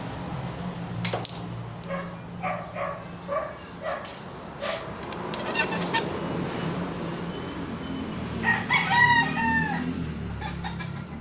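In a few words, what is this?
rooster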